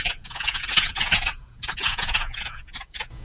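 Computer keyboard typing: quick runs of soft key clicks that stop about three seconds in, leaving only a faint low hum.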